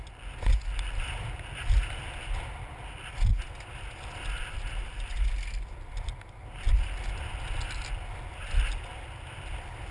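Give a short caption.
Helmet-camera sound of a mountain bike riding a dirt singletrack: wind rumbling on the microphone and knobby tyres rolling over dirt and dry leaves. It is broken by several sharp thumps and rattles as the bike hits bumps.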